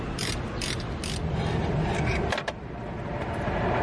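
Ratchet wrench clicking about three times a second as it backs out a brake-line banjo bolt at the caliper; the clicking stops before halfway. A single sharp click comes a little past the middle.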